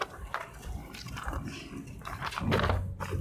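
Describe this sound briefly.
Thin Bible pages being turned, with soft paper rustles and small irregular clicks.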